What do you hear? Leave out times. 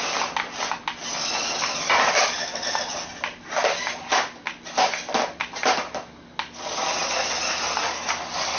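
Small remote-control spinning stunt car driving and tumbling on a laminate floor: its little electric motors whirring while its plastic body and wheels rattle and clatter against the floor.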